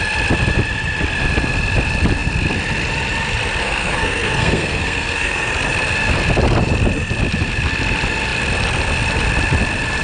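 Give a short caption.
Onsra Black Carve belt-drive electric skateboard under way: the belt-drive motors whine at a steady pitch over a continuous rumble of the rubber wheels rolling on pavement.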